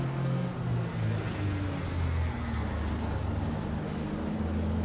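Race-prepared VW Rabbit's engine heard from inside the car on track, with road and wind noise. The engine note falls over the first couple of seconds as the car slows for a corner, holds through the turn, then begins to climb again near the end.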